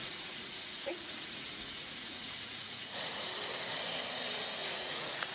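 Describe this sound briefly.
Portable gas canister stove's burner hissing steadily under a small steel pan of tea.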